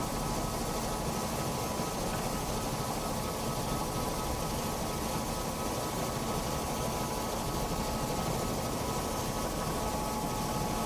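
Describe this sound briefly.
Helicopter turbine and rotor running, heard from inside the cabin: a steady whine over rotor noise.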